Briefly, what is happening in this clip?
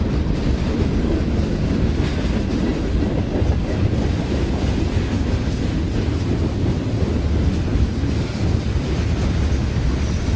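Freight cars of a BNSF manifest train rolling past close by: a loud, steady rumble of steel wheels on rail, with scattered clacks from the wheels and cars.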